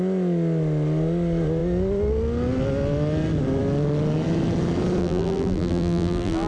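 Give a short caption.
Supersport motorcycle engine under way.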